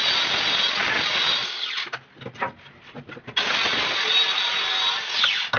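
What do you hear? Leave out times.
Hammer striking a wood chisel, chopping and paring a lock mortise into the edge of a wooden door: repeated sharp knocks of steel on steel and wood.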